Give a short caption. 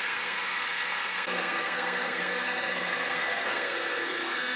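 Metal lathe running with its spindle turning an aluminium block while a drill held in the tailstock chuck cuts into it: a steady whine made of several fixed tones.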